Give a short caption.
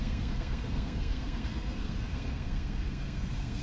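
Steady low rumble of a car, heard from inside its cabin.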